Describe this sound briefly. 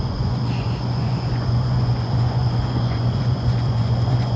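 Insects chirring steadily in a continuous high drone, over a steady low hum.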